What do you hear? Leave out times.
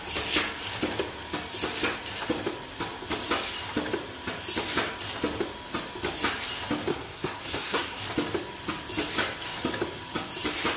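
Automatic vertical packing machine with a two-hopper weigher running continuously, clacking in an even rhythm as its sealing jaws close on the film and cut off sachets.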